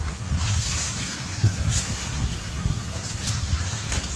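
Low, uneven wind rumble on the microphone, with a few faint, brief ticks scattered through it.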